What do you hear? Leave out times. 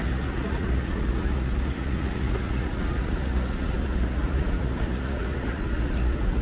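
Steady rumble of a train running on the tracks.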